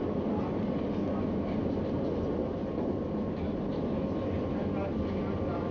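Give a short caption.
Steady rumble and hum of a moving vehicle heard from inside.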